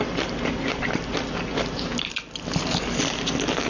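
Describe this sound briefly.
Close-miked crunching and chewing of crispy fried chicken, with many crisp crackles of the batter as it is bitten and chewed.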